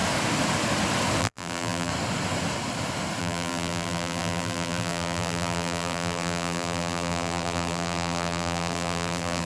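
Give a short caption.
Steady rushing of a flooded river's fast-flowing water.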